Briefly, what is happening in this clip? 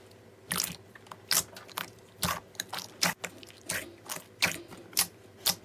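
Hands squeezing and pressing a bubble-filled slime, giving loud crackling, squelching bursts.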